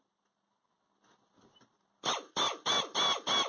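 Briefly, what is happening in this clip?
Cordless drill revved in a quick string of short trigger pulses.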